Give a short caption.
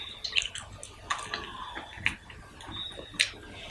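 Close-up mouth sounds of someone eating mutton curry by hand: wet chewing and lip smacks, with a string of sharp clicks.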